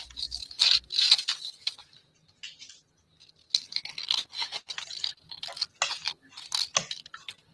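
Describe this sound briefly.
Scissors cutting around a paper card shape in short, quick snips.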